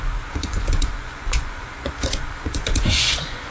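Computer keyboard typing: a run of irregularly spaced key clicks as digits of a phone number are keyed in.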